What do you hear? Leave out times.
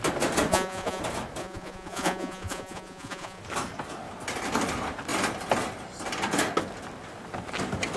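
Wire kennel crate rattling and clinking, with irregular knocks, as its door and latches are worked by hand.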